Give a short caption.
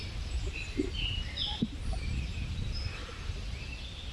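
Outdoor ambience: many small birds chirping over a steady low rumble.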